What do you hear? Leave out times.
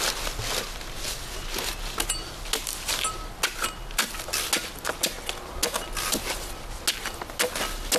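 Dwarf coconuts being chopped with a blade.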